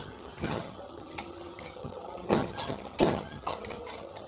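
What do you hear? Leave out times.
Irregular metallic clicks, rattles and knocks of a broken door handle and lock being worked by hand to free the latch.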